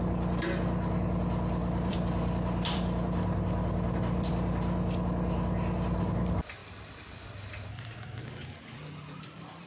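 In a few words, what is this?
hum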